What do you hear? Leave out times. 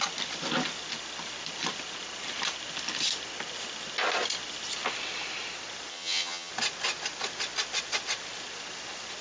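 Paintbrush tapping, clicking and scraping against plastic paint pots and a palette while paint is loaded and worked.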